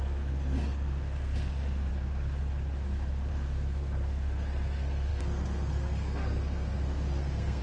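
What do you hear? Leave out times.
Steady low hum of a marine engine running, a constant deep drone with a few faint steady tones above it.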